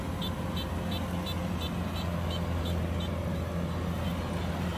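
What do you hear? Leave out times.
Kubota DC-105X rice combine harvester running steadily under load: a constant low engine and machinery drone.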